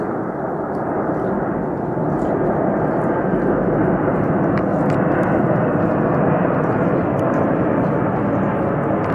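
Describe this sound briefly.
Twin-engine jet airliner passing low overhead on approach with its landing gear down.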